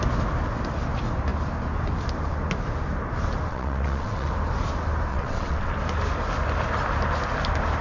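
Steady rumble of distant city road traffic, with a few faint small ticks.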